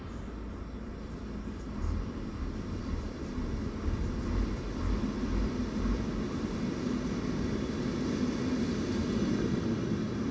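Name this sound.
train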